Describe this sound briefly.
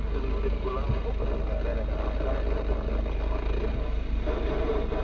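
Speech heard inside a stationary car's cabin over the low, steady hum of the engine idling.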